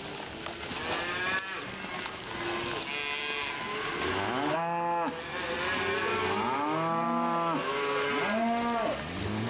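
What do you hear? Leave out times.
A herd of cattle, cows and calves, mooing continuously, with many calls overlapping one another and hardly a pause between them.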